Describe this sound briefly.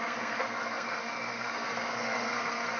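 Electric countertop blender running, its motor whining steadily as it purées raw yam, banana, ginger and water into a smoothie.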